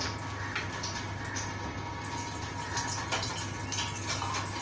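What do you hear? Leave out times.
Soft, irregular taps and rustles of hands pressing flour onto raw chicken drumsticks on a plate, over a steady low hum.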